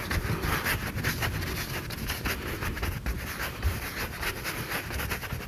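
A large bristle brush scrubbing oil paint onto canvas in short, quick strokes: faint, irregular scratchy swishes.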